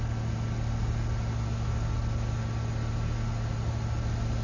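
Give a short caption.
Steady low drone of a ship's diesel engine, a constant hum with a deeper rumble beneath that holds an even level throughout.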